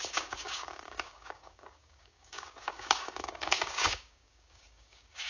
Sound effects > Objects / House appliances
Flipping pages of notebook
Flipping through pages of notebook
page, paper, pages, notebook, stationary, flip